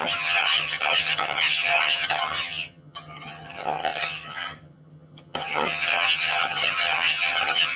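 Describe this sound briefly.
Metal spoon stirring and scraping instant mashed potatoes in a dish, in spells of quick, rhythmic strokes with short pauses.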